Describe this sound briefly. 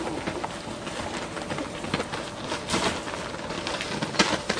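Chihuahua puppies playing.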